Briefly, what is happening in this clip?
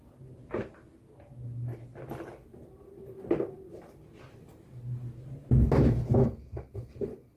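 Used shoes being handled on a floor sheet: soft rustling and light knocks as a pair is picked up, turned over and set back down.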